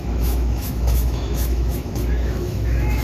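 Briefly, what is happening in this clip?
Paintbrush bristles stroking paint onto wooden baseboard trim.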